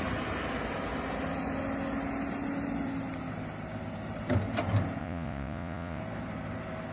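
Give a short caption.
Komatsu crawler excavator's diesel engine running steadily, with a few short knocks.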